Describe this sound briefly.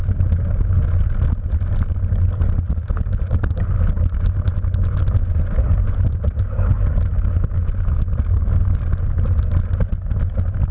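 Mountain bike ridden fast down a rough, wet trail, heard from a camera on the bike. There is a steady low rumble of wind and tyre noise, with many small clicks and rattles from the bike over the bumpy ground.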